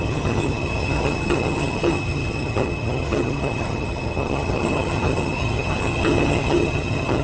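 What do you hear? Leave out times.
R160 subway train pulling out of the station.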